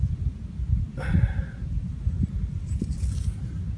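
Low, steady rumble of wind on the microphone with faint handling noise as a muddy coin is turned in the fingers, and one short faint sound about a second in.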